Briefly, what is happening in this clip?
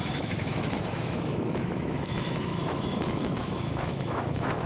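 Motorcycle engine running steadily as the bike is ridden along a road.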